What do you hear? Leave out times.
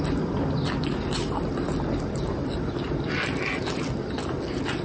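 A person chewing mouthfuls of sunny-side-up fried egg.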